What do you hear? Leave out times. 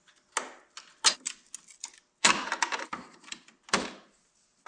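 Screwdriver and box-end wrench loosening the nut and bolt of a motorcycle windshield lever: irregular scraping strokes and clicks of metal tools on the fastener and fairing.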